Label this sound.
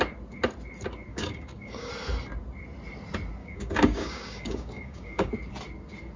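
stand mixer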